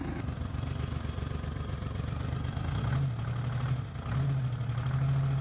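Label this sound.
backhoe engine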